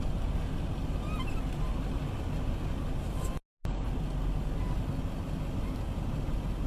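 Tow truck's engine running steadily with a low rumble, heard from inside the cab. The sound cuts out completely for a moment about three and a half seconds in.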